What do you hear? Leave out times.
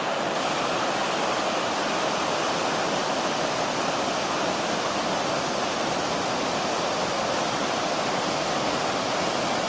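The Vydra, a mountain river, rushing steadily in an even wash of water noise.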